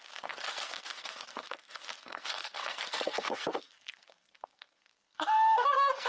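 Thin white plastic packing wrap crinkling and rustling in quick, irregular crackles as it is pulled off a small, heavy object, for about four seconds. After a brief quiet pause, a woman's drawn-out exclamation of surprise comes near the end.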